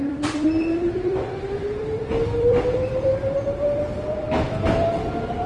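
Mizuma Railway 1000 series electric train accelerating, heard from inside the car: the inverter and traction-motor whine climbs steadily in pitch over the running rumble. A few wheel clacks over rail joints, some in pairs, break through.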